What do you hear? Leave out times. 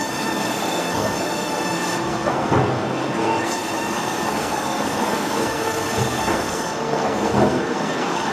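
A six-foot double-cut band headrig sawing a log as the carriage carries it through the blade. A steady high whine runs over a continuous mechanical rattle and rumble.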